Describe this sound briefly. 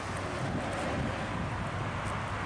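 Steady road traffic noise, a continuous loud rush of passing cars with no clear breaks.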